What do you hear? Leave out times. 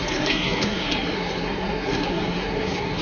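Chunks of fatty beef being washed by hand in water: trickling and splashing water with a few sharp knocks.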